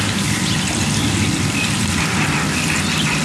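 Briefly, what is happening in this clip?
Steady low rush of running water from a backyard pool and spa.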